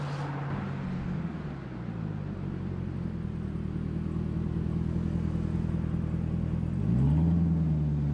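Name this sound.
car engine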